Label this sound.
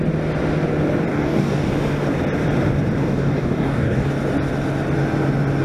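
motorcycle engine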